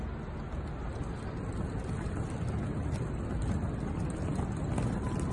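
Small wheels of a trolley bag rolling over concrete pavement as it is pulled along, a steady rough noise with faint clicks.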